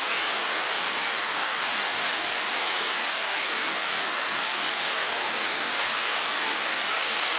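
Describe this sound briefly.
A steady, even rushing hiss with no breaks or changes.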